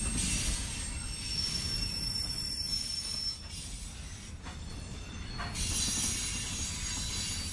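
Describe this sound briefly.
Freight cars of a long CSX manifest train rolling past, a steady rumble of steel wheels on rail with thin, high-pitched wheel squeals coming and going.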